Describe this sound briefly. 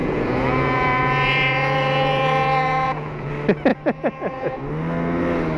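Two-stroke snowmobile engine under hard throttle in deep snow.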